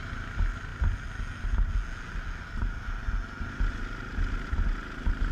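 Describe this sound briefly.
Twinshock motocross bike's engine running hard under the rider, revving up and falling away several times, with heavy wind buffeting on the helmet-camera microphone.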